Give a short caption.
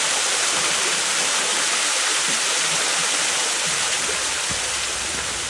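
Small waterfall spilling into a rock pool.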